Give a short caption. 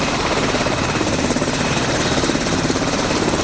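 Boeing AH-64D Apache Longbow attack helicopter hovering low: its twin turboshaft engines and main rotor running loud and steady, with the rotor's fast beat and a faint high whine over it.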